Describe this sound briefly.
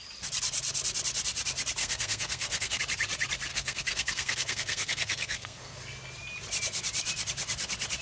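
A wooden hand-drill spindle is spun back and forth between the palms against a wooden hearth stick to make friction fire.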